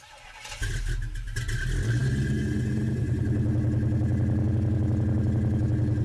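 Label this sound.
car engine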